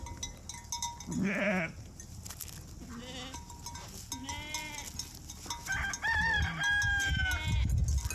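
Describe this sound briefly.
Sheep bleating.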